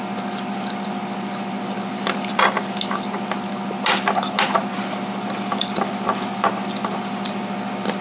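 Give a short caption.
A person chewing and biting food close to the microphone.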